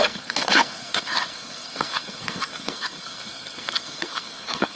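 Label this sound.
knocking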